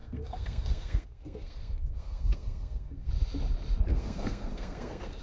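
Wind on the microphone with water slapping against the side of a drifting fishing boat, a gusty low rumble under a steady hiss, broken by a few short knocks or splashes.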